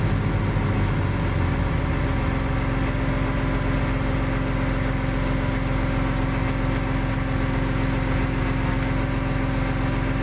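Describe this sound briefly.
Truck engine idling steadily.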